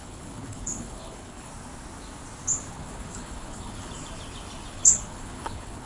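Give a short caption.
Background outdoor ambience: a steady faint hiss with a few short, high chirps.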